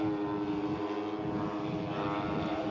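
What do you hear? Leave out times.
Twin propeller engines of a giant-scale radio-controlled Grumman S-2 Tracker model, running steadily at an even pitch in flight.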